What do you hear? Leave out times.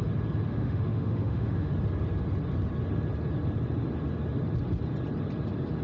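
Airbus A220 cabin noise: a steady low rumble of the jet engines and airflow heard from inside the passenger cabin.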